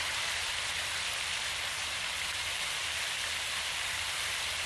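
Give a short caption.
Minced beef tikka patties frying in oil on a hot flat iron griddle (taba).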